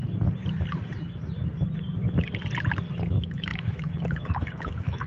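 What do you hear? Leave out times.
Water sloshing and splashing as a scoop basket on a long pole is dragged through a shallow, algae-choked ditch and lifted out full of algae, with a scatter of irregular splashes and drips over a low steady rumble.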